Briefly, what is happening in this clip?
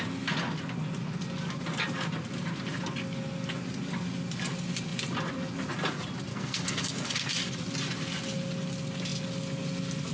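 Excavator's diesel engine running steadily, heard from inside the cab, while the bucket digs and rips out a stump. Sharp cracks and snaps of roots and wood break over the drone again and again.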